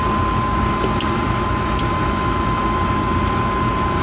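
Steady 1 kHz sine test tone from an amplifier under bench test, getting louder near the end as the signal is turned up toward full power. Two faint clicks in the first half.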